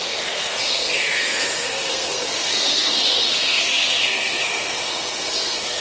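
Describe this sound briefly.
Tropical forest ambience: many birds calling in short, overlapping chirps over a steady background hiss.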